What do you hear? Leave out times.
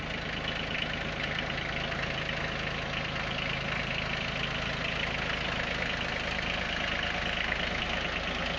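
Kubota B1600 compact tractor's three-cylinder diesel engine idling steadily.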